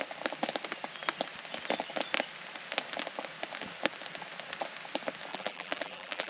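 Rain falling on a tarp overhead: a dense, irregular patter of drops with some louder hits.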